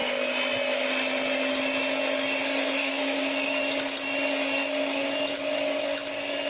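Electric hand mixer with spiral dough hooks running at a steady pitch, stirring a thick dough in a stainless steel pot, with a few faint clicks.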